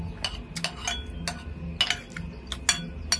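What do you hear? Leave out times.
Metal spoon clinking and scraping against a glazed ceramic bowl while scooping up food.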